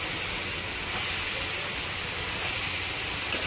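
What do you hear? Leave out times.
Chopped purple cabbage and grated coconut sizzling in a hot pan with a steady hiss as it is stirred with a spatula.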